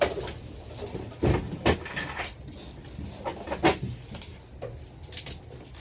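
A handful of separate sharp clicks and knocks, a second or two apart, as blood-draw supplies are picked up and set down on a counter.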